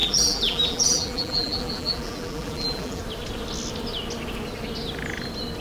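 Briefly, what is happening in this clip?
Hundreds of honey bees foraging at cherry blossom, a steady low hum throughout. Songbirds sing over it in five short bursts of quick falling notes, louder than the hum, with brief high trills between them.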